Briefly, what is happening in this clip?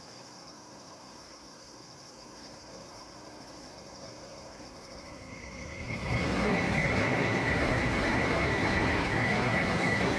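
Tokaido Shinkansen high-speed train passing at speed on a viaduct.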